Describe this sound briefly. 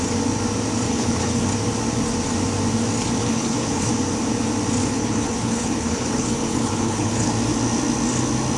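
A steady machine hum with a few fixed low tones, unchanging throughout, with faint regular ticking high above it.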